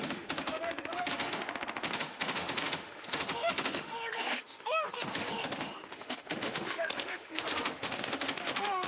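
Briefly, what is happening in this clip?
Loud, near-continuous automatic gunfire: machine-gun bursts and shots following one another closely, with shouting voices heard among them.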